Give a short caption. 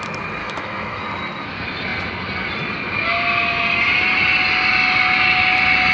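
O-gauge model steam locomotive (Lionel LionChief Plus 2.0 Alaska Railroad 0-6-0T) running on its track, its onboard sound system blowing two long steam-whistle blasts.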